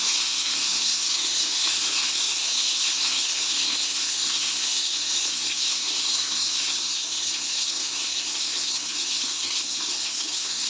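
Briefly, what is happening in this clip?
Chicken pieces frying in hot oil in an aluminium kadai.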